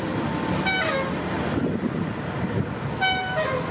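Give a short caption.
Fire engine siren winding up.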